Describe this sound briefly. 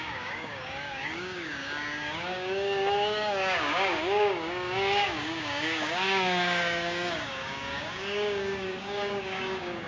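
E-flite QQ Edge radio-controlled aerobatic plane's motor and propeller whining in flight, the pitch rising and falling over and over with throttle changes and passes.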